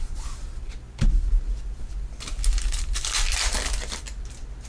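Foil wrapper of a Panini Prizm baseball card pack crinkling and tearing as the pack is ripped open, with a sharp tap about a second in.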